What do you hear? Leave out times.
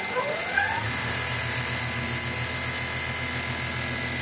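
Richpeace 360° rotating-head automatic sewing machine stitching heavy jacket material.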